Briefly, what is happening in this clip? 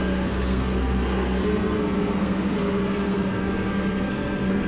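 Excavator's diesel engine and hydraulics running steadily under load while swinging a loaded bucket of asphalt, heard from inside the cab.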